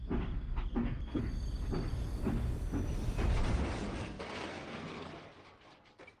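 Toy steam train chugging in a steady rhythm, about three puffs a second. About three and a half seconds in, a loud rushing crash comes as the train runs into the model tractor on the track, then fades away.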